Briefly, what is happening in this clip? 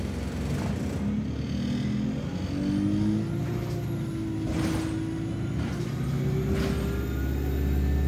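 On board an Alexander Dennis Enviro200 single-deck bus under way.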